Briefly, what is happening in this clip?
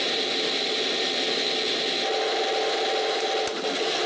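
Taigen 1:16 Tiger 1 RC tank driving and turning on paving tiles: a steady mechanical whir from its drive motors and gearbox with its tracks grinding over the stones. The sound shifts in character several times as the tank changes direction.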